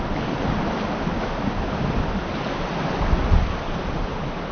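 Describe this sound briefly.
Wind buffeting the microphone over the wash of water along the hull of a small sailboat under sail, a steady rush that swells now and then.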